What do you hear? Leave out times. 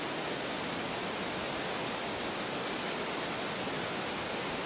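A large waterfall, Nugget Falls, pouring steadily: a constant, even rushing of water with no let-up.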